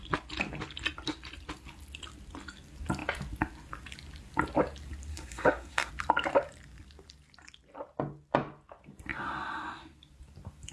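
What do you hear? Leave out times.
Close-up mukbang eating sounds from a spicy beef-intestine hot pot with glass noodles: wet chewing, slurping of noodles and broth, and clicks of chopsticks and a wooden spoon.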